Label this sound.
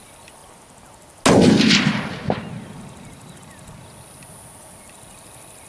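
rifle shot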